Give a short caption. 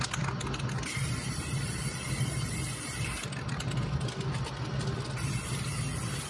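Aerosol can of spray-on lacquer, worked with a trigger spray handle, hissing in two sprays.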